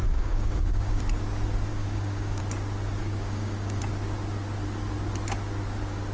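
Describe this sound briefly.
Irregular, sparse clicks of a computer mouse while drawing in CAD software, over a steady low hum, with a few dull low thumps.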